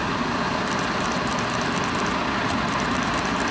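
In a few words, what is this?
fire engine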